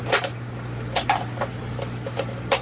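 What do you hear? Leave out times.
Irregular sharp clicks and crackles of a plastic toy capsule and plastic wrapping being handled and squeezed, over a steady low hum.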